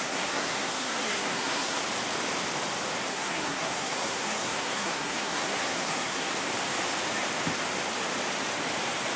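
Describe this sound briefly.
Whitewater rapids rushing steadily, a loud even roar of water.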